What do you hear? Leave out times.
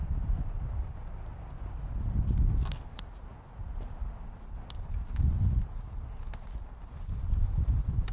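Wind rumbling and buffeting on a hand-held microphone, with handling noise and footsteps as the camera is carried around a parked car.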